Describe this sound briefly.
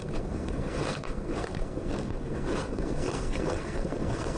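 Close-miked chewing of soft shaved ice: a dense run of small crisp crunches, with a few sharper crunches among them, as spoonful after spoonful is bitten and chewed.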